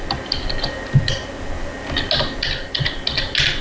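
Typing on a computer keyboard: a run of irregularly spaced keystrokes.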